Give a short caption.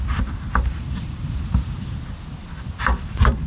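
Chef's knife cutting carrots into julienne sticks on a wooden chopping board.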